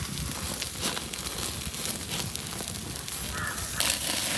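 A crow caws once about three and a half seconds in, over faint outdoor background noise with scattered small clicks.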